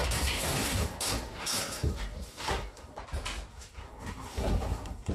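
Dogs' claws clicking and paws thumping on a hard floor amid people's footsteps, as irregular taps and knocks over low thuds.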